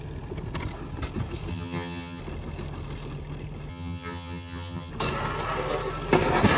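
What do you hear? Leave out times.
An engine running steadily.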